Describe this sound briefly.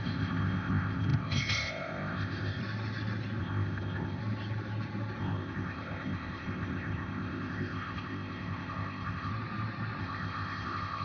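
New Holland 1545 combine harvester running steadily as it cuts through ripe paddy, its diesel engine and threshing machinery making a constant low drone.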